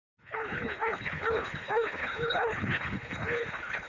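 Pack of hunting dogs giving tongue in quick, repeated yelps on the close track of a wild boar. The yelps start about half a second in and come two to three a second.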